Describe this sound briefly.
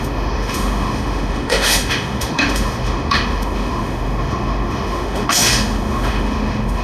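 A table knife clinking and scraping against a ceramic baking dish and plate as cream cheese is dolloped onto chicken breasts. There are about ten scattered sharp clinks.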